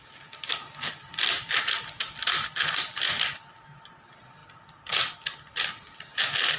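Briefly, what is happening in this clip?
Plastic speed cube being turned rapidly by hand.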